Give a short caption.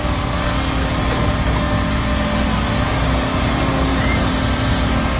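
Large diesel crawler excavators, a Cat 335 and Volvos, working: a steady engine drone with a hydraulic whine that rises and falls slightly as they dig.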